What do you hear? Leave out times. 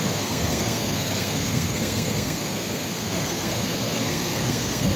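Tall waterfall heard close to its base: a loud, steady rush of falling water.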